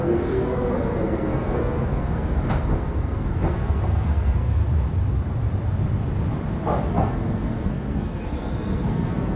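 A train running, heard as a steady low rumble that swells around the middle and eases toward the end, with a few short sharp clicks.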